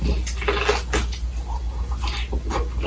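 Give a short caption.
A person chewing crispy Southern fried chicken: faint, short crunches and clicks at irregular intervals.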